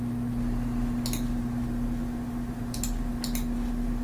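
A few faint computer mouse clicks: one at the start, one about a second in, then three close together near the end, over a steady low hum.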